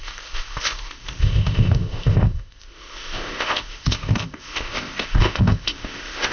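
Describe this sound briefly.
Knocks, thunks and rustling as gear is handled inside a small wooden camper shell, with a plastic storage box opened and shut.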